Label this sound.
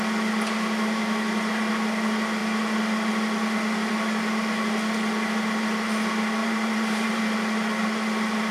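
welder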